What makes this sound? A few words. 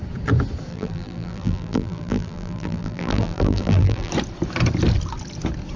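kayak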